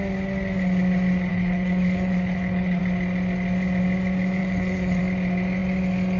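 Vehicle engine running at a steady speed, a constant drone heard from inside the cab.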